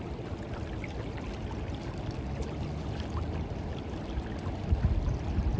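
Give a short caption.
River current flowing and splashing around a wading angler.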